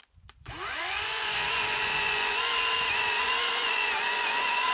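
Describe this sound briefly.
Cordless battery electric chainsaw cutting through a log, its motor whine dipping and rising as the chain bites into the wood.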